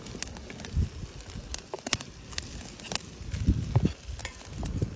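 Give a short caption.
Wood campfire crackling with scattered sharp pops, under a cast-iron skillet of meat frying on a grate over the fire.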